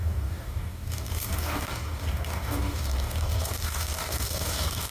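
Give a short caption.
Hot sea urchin cooking water poured from a pot through a plastic strainer into another pot, trickling and splashing, over a steady low hum.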